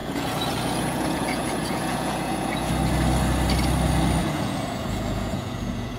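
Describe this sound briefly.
Caterpillar D8K bulldozer working.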